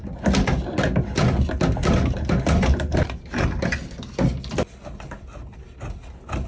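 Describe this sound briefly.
Hand-work on a washer's water-supply hose connections at the wall valves.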